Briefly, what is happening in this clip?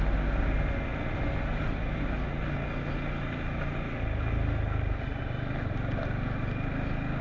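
Yamaha MT-15 V2 motorcycle's single-cylinder engine running steadily while riding, under an even rush of road and wind noise.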